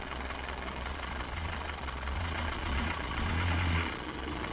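Land Rover Defender 90 off-road truck's engine running at low revs, its rumble swelling and easing with the throttle and loudest about three and a half seconds in.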